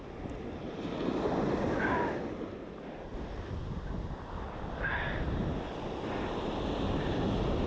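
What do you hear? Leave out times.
Surf breaking and washing up the sand.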